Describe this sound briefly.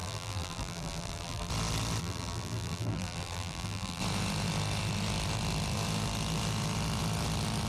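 A 1972 short-stroke Norton 750 Commando racer's parallel-twin engine running hard through an open megaphone exhaust, rising in pitch as it accelerates, at full volume.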